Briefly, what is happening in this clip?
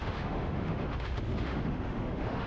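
Loud, steady wind buffeting the microphone of an electric motorcycle riding at speed.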